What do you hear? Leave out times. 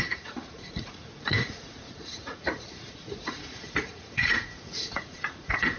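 Wooden rolling pin knocking and rolling on a wooden pastry board as a sheet of dough is rolled out: a scatter of short, sharp knocks.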